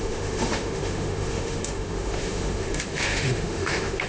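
Scattered light clicks and taps as a plastic ZKTeco F18 access-control terminal and its wires are handled on a table, over a steady low hum.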